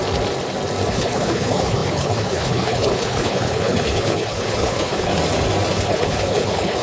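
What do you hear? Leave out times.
Sauce bubbling and sizzling in a stainless steel wok with mushrooms and fried chicken, over a steady low hum.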